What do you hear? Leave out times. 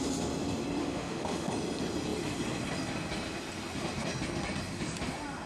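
JR West 103 series electric train accelerating away from a station: its traction motors whine, rising in pitch as it gathers speed, while the wheels clack over rail joints.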